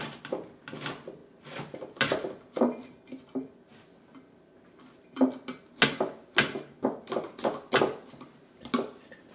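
Shredded cabbage and vegetables pushed through a plastic canning funnel into a glass jar, with irregular clicks and knocks of the funnel against the jar. It goes quieter for a second or two in the middle, then picks up again in a quick run.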